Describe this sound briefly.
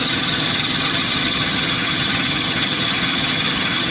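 P-51D Mustang's Packard Merlin V-12 engine and propeller heard from inside the cockpit in steady cruise flight: an even, unchanging drone with a hiss over it.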